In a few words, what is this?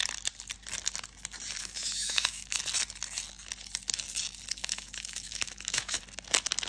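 card pack wrapper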